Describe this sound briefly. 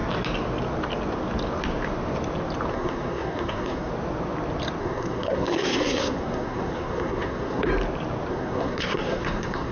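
Close-miked eating: a few long slurps of pasta and spicy seafood stew, with chewing and many short sharp clicks of a wooden spoon against a ceramic bowl between them.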